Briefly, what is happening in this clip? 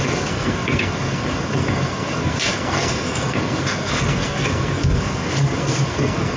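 Hands handling a small model steam traction engine while working a white band around its painted boiler: scattered small clicks, taps and rustles.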